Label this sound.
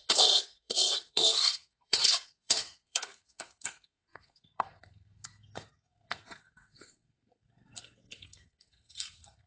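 ladle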